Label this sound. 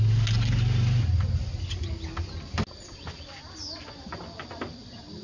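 motor vehicle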